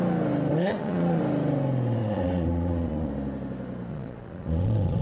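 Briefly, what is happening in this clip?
Audi B8 S4's supercharged 3.0 V6 revved at a standstill through an Armytrix valved cat-back exhaust: quick blips and two long sweeps up and back down.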